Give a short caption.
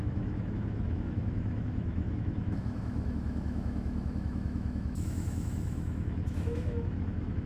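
Semi truck's Caterpillar 3408 V8 diesel engine running steadily.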